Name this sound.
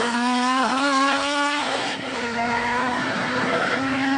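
race car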